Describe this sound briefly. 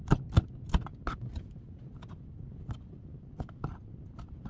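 Kitchen knife chopping on a plastic cutting board.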